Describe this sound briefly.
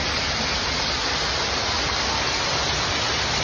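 Man-made stream cascading over rocks: a steady rush of flowing water.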